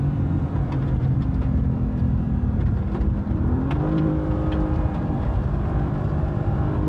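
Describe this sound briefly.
Mercedes-AMG GT's twin-turbo V8 heard from inside the cabin under hard driving on a track: the engine note climbs through each gear and drops abruptly at several upshifts, and glides down where the car slows for corners.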